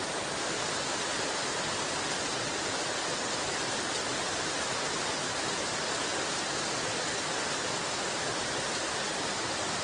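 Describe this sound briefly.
Heavy rain falling steadily, a dense even hiss.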